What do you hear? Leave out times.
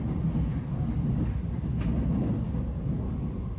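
Inside an Alstom R151 metro train running along the line.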